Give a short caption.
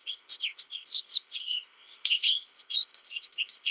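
American goldfinch twittering.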